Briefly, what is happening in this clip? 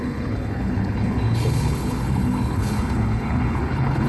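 Road traffic: cars passing by with a steady rumble of engines and tyres.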